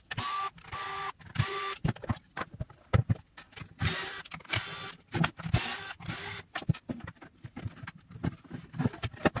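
Cordless screwdriver whirring in short half-second pulses as it backs out the battery pack's housing screws. Near the end come scattered clicks and knocks of the plastic housing being pulled apart.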